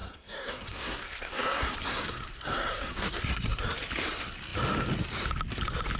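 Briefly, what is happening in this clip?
Mountain bike riding fast down a rocky dirt trail: tyres rumbling and crunching over dirt, rocks and gravel, with the bike rattling over many short knocks and wind buffeting the microphone.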